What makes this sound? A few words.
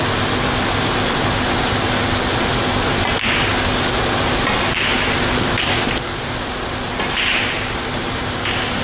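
snooker balls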